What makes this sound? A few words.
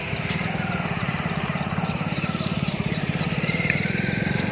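engine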